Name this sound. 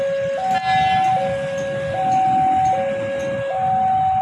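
siren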